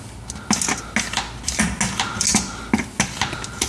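Hand-operated gear oil pump clicking and clacking as it is stroked, sending gear oil through a tube into a differential's fill hole. It is a quick, uneven run of sharp clicks, about three or four a second, starting just under a second in.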